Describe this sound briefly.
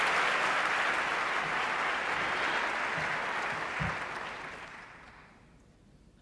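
Audience applauding.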